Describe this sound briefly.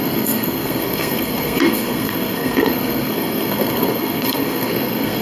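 Metal forks clicking and scraping against plastic bowls during a meal: scattered light taps.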